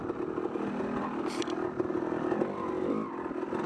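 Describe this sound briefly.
Yamaha YZ250 two-stroke dirt bike engine heard up close from on board, revving up and down constantly as the throttle is worked along a tight trail.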